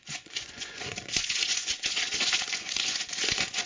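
Foil wrapper of a Topps Slam Attax trading card booster pack crinkling as it is torn open and the cards are pulled out. The crackling thickens about a second in and stops just before the end.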